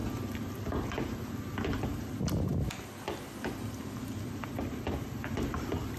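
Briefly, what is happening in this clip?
Wooden spatula stirring meat into simmering soup in a metal pot.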